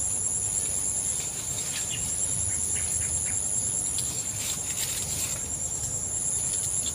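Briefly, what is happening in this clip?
Insects trilling steadily.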